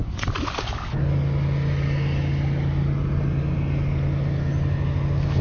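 Small electric trolling motor on a fishing kayak, switched on about half a second in and then running with a steady, even hum. Before it comes a short burst of wind or handling noise.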